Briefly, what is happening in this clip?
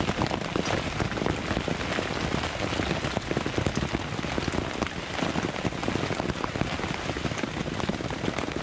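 Steady rain pattering on a tent flysheet, a dense hiss made of many small drop ticks.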